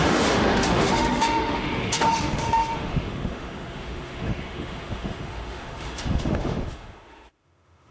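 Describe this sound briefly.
Warship's Mk 45 5-inch deck gun firing.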